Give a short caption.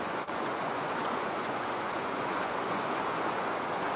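Shallow river rapids rushing over rocks: a steady, even rush of moving water.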